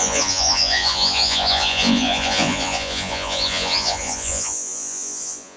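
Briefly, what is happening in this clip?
Small birds chirping and singing in quick, high calls, the sound changing abruptly a few times.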